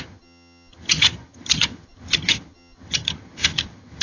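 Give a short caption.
Chorded keystrokes on a Georgi stenographic keyboard: irregular bursts of a few sharp key clicks at a time, as each steno chord is pressed and released, with short pauses between strokes.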